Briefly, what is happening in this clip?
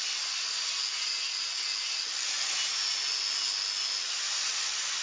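Angle grinder with a flap disc grinding back the weld on a steel patch in a motorcycle petrol tank: a steady high whine with metal rasping, the pitch dipping briefly as it bites.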